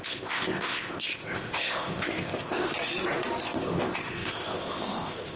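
Two metal spoons stirring and scraping fried rice around a metal tray, with quick repeated clinks and scrapes against the pan and the rice sizzling.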